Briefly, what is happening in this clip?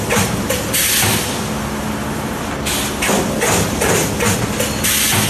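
Automatic multi-head wire mesh welding machine running: its row of pneumatic weld heads cycling in a quick, regular rhythm of sharp clanks and air hisses over a steady hum.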